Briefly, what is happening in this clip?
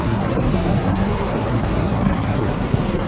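Wind: a steady, even rush of noise, heaviest in the low range, with no gusts or swells.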